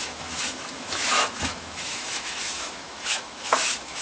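A hand-held pad rubbed in short, irregular strokes over a primed plastic motorcycle fairing panel.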